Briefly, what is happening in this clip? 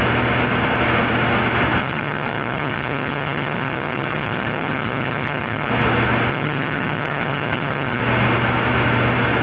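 Steady low hum under a loud, even hiss, unchanging throughout.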